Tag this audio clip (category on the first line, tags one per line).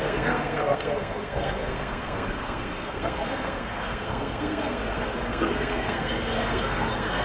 Soundscapes > Urban
break
breaks
field-recording
platform
rail
railway
railway-station
station
train
trains